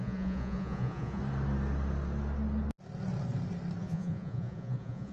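An engine running with a steady low rumble, like a vehicle idling close by. It cuts out abruptly for a moment just after three seconds.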